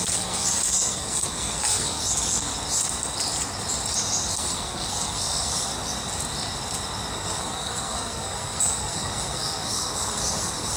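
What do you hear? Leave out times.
Night insects chirping steadily in fast, repeating high-pitched pulses, faint, over a low steady background noise.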